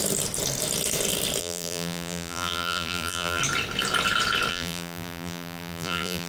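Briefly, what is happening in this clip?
Water poured in a thin stream from a plastic measuring jug into a Thermomix mixing bowl, onto flour and oil. It comes in two faint spells.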